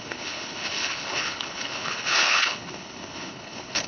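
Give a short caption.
Scattered rustling with small clicks and knocks, from someone moving about and handling gear.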